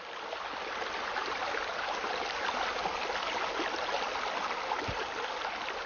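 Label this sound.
spilling water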